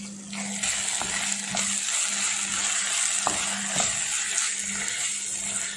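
Thick chana masala gravy sizzling in a pan while a spatula stirs in chopped coriander leaves, with a few light taps of the spatula against the pan.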